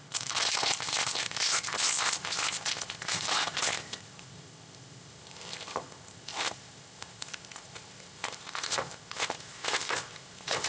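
Crinkly wrapping material being handled: a dense crinkling burst for about four seconds, then scattered crackles, over a faint steady low hum.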